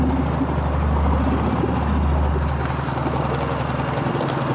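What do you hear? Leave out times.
A boat's motor running steadily, a constant low hum with a wash of noise over it.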